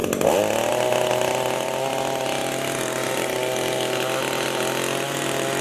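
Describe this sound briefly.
Two-stroke engine of an Echo HC-155 gas hedge trimmer running, just reassembled.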